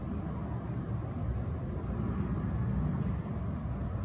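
Boeing 737-800's CFM56-7B jet engines at climb thrust just after takeoff, a steady low rumble.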